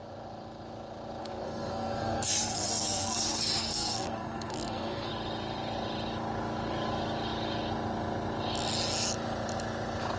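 Fishing boat's engine running steadily, with two loud bursts of hissing rasp: a longer one about two and a half seconds in and a shorter one about nine seconds in.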